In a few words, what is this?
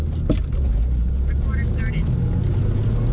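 car engine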